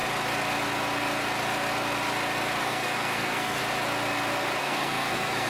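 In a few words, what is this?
generator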